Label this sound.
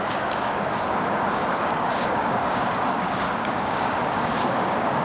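geese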